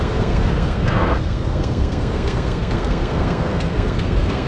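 Steady rumble of a wheeled dog-team rig rolling fast over a dirt road, with wind noise on the microphone and a short hiss about half a second in.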